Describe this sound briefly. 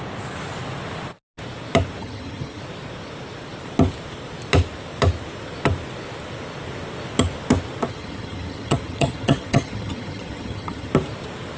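Machete chopping and splitting wooden sticks against a log: irregular sharp knocks, some in quick runs of three or four. A steady high insect drone runs underneath.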